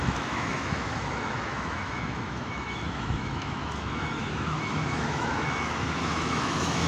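Road traffic noise heard from a moving vehicle: a steady rumble of engines and tyres that grows louder near the end.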